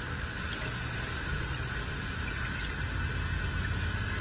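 Water trickling steadily: cold-sterilization solution draining off a lifted tray back into its plastic tub, with a sink faucet left running a little.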